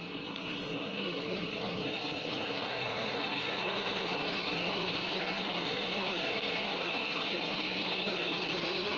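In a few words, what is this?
boat engine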